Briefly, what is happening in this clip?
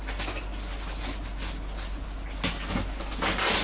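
Cardboard box and plastic packaging being handled during unpacking: rustling, scraping and light knocks.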